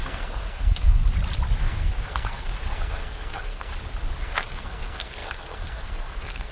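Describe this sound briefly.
Lake water lapping at the shore, with scattered small splashes and an uneven low rumble underneath.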